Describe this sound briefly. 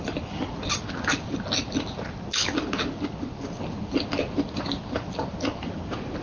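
Chewing and crunching a mouthful of crispy funchoza, a glass-noodle salad with crisp vegetables.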